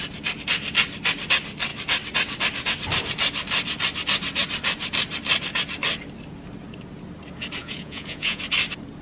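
Lemon zest being grated on a hand grater: quick, even rasping strokes for about six seconds, then a short second bout a couple of seconds later.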